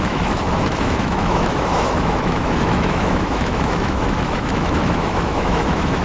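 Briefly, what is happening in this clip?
Steady rushing of wind and running noise from a moving vehicle, loud and unbroken throughout.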